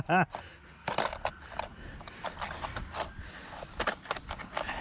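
A short burst of laughter, four or five quick pulses, then scattered light clicks and metallic clinks of small parts and tools being handled during work on an RC car.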